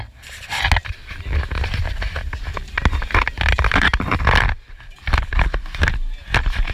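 Close handling noise from a small camera being picked up and moved about on a table: a string of sharp knocks and rubbing over a heavy low rumble.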